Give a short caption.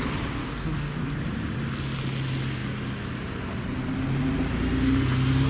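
City buses' engines and passing traffic.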